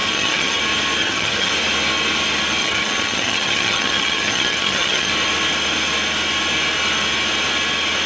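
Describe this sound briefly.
Steady drone of a portable air compressor running to supply plant air: a constant rushing noise with several high, unchanging whine tones.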